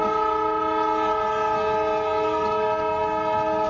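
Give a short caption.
A train horn held in one long, steady blast of several tones at once, over the rumble of the moving train.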